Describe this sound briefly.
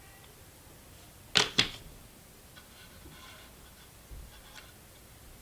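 Mostly quiet handling on a cutting mat.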